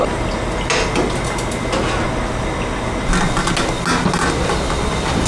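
Metal kitchenware clinking: a ladle knocking against stainless-steel pots, then a cluster of sharp clacks about three to four seconds in as an electric rice cooker's lid is unlatched and lifted.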